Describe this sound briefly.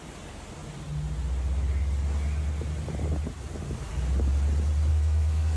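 Wind buffeting the microphone over churning sea water rushing along a ship's hull.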